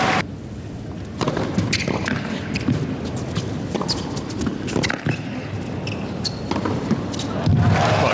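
Crowd noise that cuts off abruptly about half a second in. Then a quiet indoor arena with a series of sharp tennis-ball bounces on the hard court as the server bounces the ball before serving.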